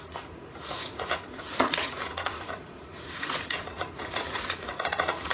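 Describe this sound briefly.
Slime handled by hand: a bubbly, foamy purple slime is poked and stretched, giving sparse sharp crackles and pops.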